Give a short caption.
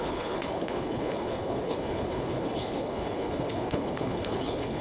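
Wooden logs knocking and clattering as they are set into a log reflector wall.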